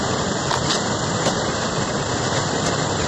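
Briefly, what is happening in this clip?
Scattered sharp crackles and snaps of dry bamboo litter and husk being handled while a peeled bamboo shoot is packed away, over a steady background hiss.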